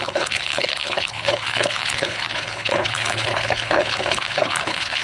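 Hand-handling of a gate operator's plastic cover as it is unscrewed and lifted off: scattered light plastic clicks and knocks, coming thicker near the end, over a steady low hum.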